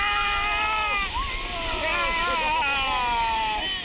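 Several people screaming together in long, drawn-out cries while riding an inflatable tube down a whitewater rapid, over the rush of the river. The cries break off just before the end, leaving the water.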